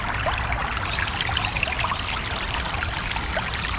Ahrensfelder Berge, Deutschland - river Wuhle flow
river Wuhle near Ahrensfelder Berge
(SD702, SL502 ORTF)